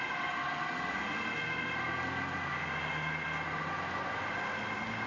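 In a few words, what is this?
ambulance siren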